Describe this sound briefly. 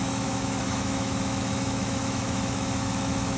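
1976 Case 1570 tractor's diesel engine running steadily at one even pitch and level while pulling a five-bottom plow.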